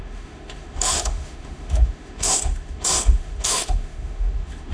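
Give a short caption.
Ratcheting tap handle clicking as a tap is turned by hand in short back-and-forth strokes, cutting threads through a small machined clevis.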